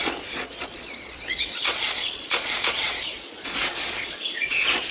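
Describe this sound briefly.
Birds chirping in repeated runs of short falling notes.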